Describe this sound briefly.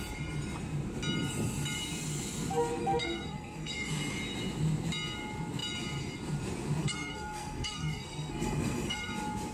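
Narrow-gauge steam locomotive pulling in.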